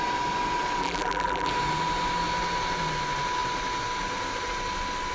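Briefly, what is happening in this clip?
Xiaomi Mi Robot Vacuum Mop 2 Ultra running as it drives back to its charging dock.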